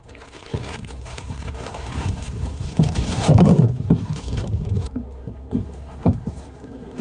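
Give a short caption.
Dry ice being handled into a plastic cooler.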